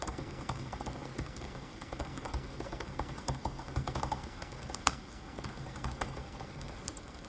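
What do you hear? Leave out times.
Typing on a computer keyboard: a quick, irregular run of keystrokes.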